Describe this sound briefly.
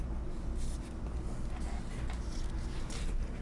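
Fine-nib Lamy Safari fountain pen writing on notebook paper: the nib scratches lightly with each stroke of the letters.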